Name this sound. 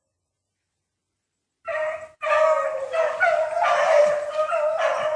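hound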